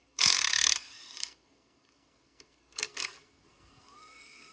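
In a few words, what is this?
power tool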